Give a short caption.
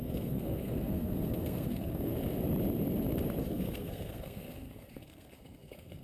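Wind rushing over a helmet-mounted camera's microphone and mountain-bike tyres rumbling and chattering over a rough dirt downhill trail at speed.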